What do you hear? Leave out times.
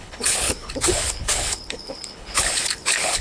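Aerosol spray paint can hissing in a series of short bursts as steel brackets are sprayed.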